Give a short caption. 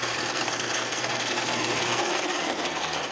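Craftsman Atlas 12-inch lathe running with its change-gear train engaged, the straight-cut (spur) gears meshing loudly; straight-cut gears like these are noisy by nature.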